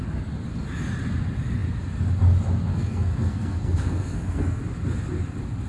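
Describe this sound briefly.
Double-stack intermodal freight train's well cars rolling past on the rails: a steady low rumble of wheels on track.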